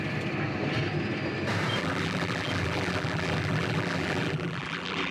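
John Deere tractor with a front loader driving along a lane, heard from inside the cab: the engine runs steadily under a rattling clatter from the moving machine.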